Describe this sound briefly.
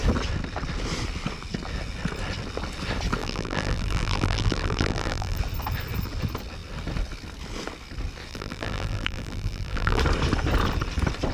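Mountain bike riding down dirt and rock singletrack: tyres rolling over the trail, with a constant rattle and many knocks from the bike over bumps and roots.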